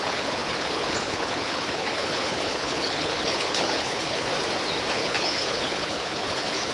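Steady outdoor background hiss with a few faint, short bird chirps and a couple of light clicks.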